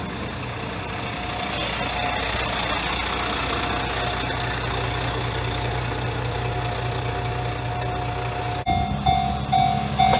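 Diesel railcar engine running steadily as the railcar moves off along the platform. About nine seconds in, a level-crossing alarm bell starts ringing in a quick, even clang, about two and a half strikes a second, over the engine of another diesel railcar rolling across.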